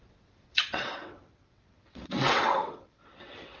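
Fabric rustling as a quarter-zip pullover is pulled on over the head: a short swish a little under a second in, then a longer, louder swish around two and a half seconds.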